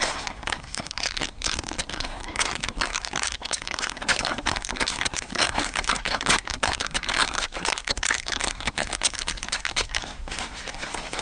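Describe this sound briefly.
Brush and palette work on paper sped up in a time lapse: a dense run of scratchy clicks and crackles.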